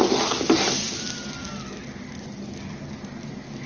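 Washed rice frying in ghee in a metal pot, turned with a wooden spoon: grains scraping and rustling over a sizzle. The stirring stops in the first second or two, leaving a quieter, steady sizzle.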